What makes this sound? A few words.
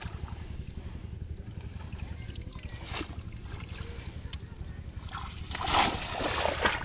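water splashing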